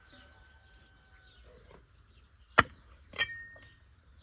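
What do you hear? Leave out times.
Meat cleaver chopping red pepper on a wooden tree-stump block.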